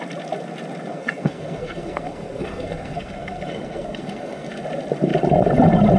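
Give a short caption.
Underwater recording of scuba regulator bubbles.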